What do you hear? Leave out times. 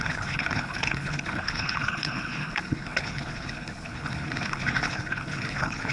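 Mountain bike rolling over a gravel and dirt lane.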